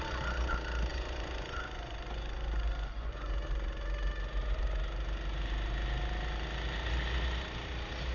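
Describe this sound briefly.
Honda 270cc single-cylinder four-stroke kart engine running hard on track, its pitch falling and rising repeatedly as the kart slows for corners and accelerates out of them, with a steady low rush of wind over the microphone.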